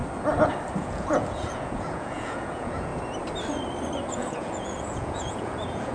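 Wolves giving a few short, sharp barks and yips in the first second and a half, in a squabble over a mouse, then steady background noise with faint high chirping.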